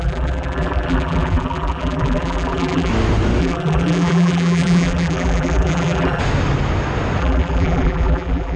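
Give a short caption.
Modified Renault Mégane 225's exhaust, recorded close to the tailpipe while driving, its engine note rising and falling with the revs.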